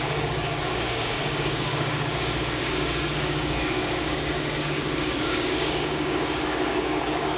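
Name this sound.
diesel locomotive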